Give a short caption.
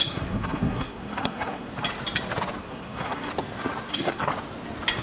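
Hooves of a show-jumping horse thudding and knocking at an irregular pace.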